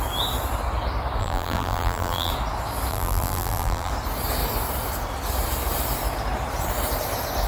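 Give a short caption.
Steady outdoor background rumble and hiss.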